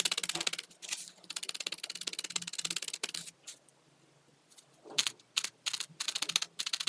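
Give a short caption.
Felting needle stabbing repeatedly through wool into a foam pad.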